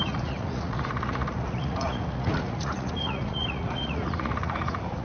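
Birds calling: a series of short falling chirps, with a quick rattling call about half a second in and again about four and a half seconds in, over a steady low rumble.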